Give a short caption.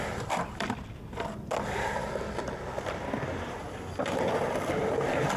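Skateboard wheels rolling on concrete, broken by several sharp clacks of the board and trucks hitting down.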